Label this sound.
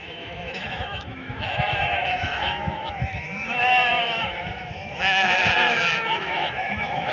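sheep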